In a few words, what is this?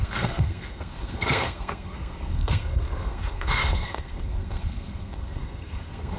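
aluminium foil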